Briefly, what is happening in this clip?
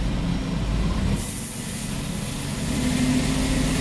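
Yard tractor's diesel engine running as it drives, heard from the cab.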